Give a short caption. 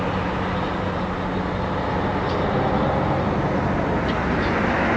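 Sierra Northern diesel locomotive running at low speed as it approaches.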